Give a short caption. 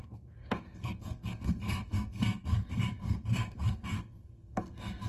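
A coin scraping the scratch-off coating from a paper lottery ticket in quick, repeated rubbing strokes.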